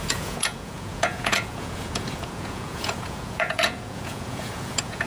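A series of sharp, irregular metal clinks and clicks as a lug wrench and socket are worked on a car wheel's lug nuts to loosen them.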